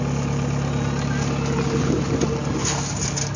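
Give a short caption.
Kubota DC70 combine harvester's diesel engine running steadily at the grain outlet, with intermittent clattering while shelled corn is bagged.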